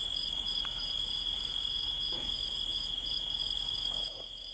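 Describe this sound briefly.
Insects chirring in a steady chorus.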